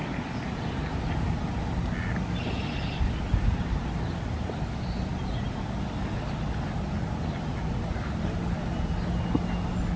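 Steady low outdoor rumble with a few faint, short mallard quacks about one and a half and two and a half seconds in.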